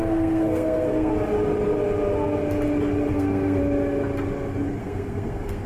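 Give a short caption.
Running sound inside a Hankyu 8300 series electric train with a Toyo GTO VVVF inverter.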